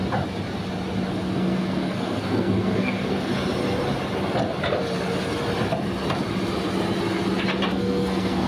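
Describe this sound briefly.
Hitachi hydraulic excavator's diesel engine running with a steady drone while it loads soil into a dump truck.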